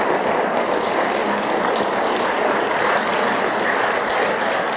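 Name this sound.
applause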